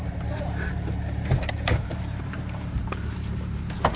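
Pickup truck engine idling with a steady low rumble, with a couple of light clicks about one and a half seconds in.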